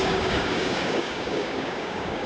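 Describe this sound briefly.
Boeing 787 Dreamliner on final approach.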